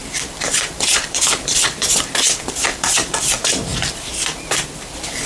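A deck of Light Seer's Tarot cards being shuffled by hand: a quick, irregular run of soft card slaps and snaps, with one louder snap near the end as a card is pulled from the deck.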